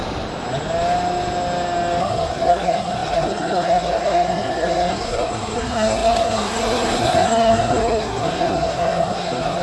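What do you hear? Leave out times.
A Multiplex TwinStar RC plane's twin electric motors and propellers whining in flight, heard from a camera mounted on the plane, under heavy wind rush.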